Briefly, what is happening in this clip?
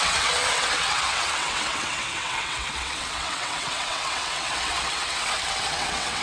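Electric model train running on its metal track.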